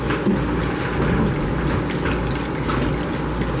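Steady low background hiss with a low hum, and a couple of faint soft clicks about half a second in.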